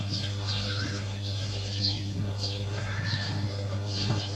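Birds chirping over and over, short high chirps about twice a second, with a steady low hum underneath. A couple of sharp knocks come near the end.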